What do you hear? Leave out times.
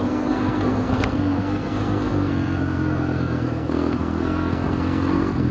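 An ATV engine running steadily at speed, heard from on board, its note dipping and rising a little as the throttle changes, with a few light knocks as it rides over rough ground.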